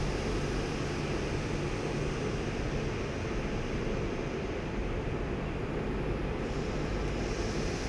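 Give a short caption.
SNCB double-deck electric passenger train at the platform: a steady low rumble with an even hum underneath.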